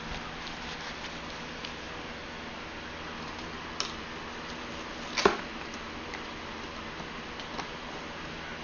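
Steady low electrical hum with a few faint handling clicks, and one sharper click a little past halfway.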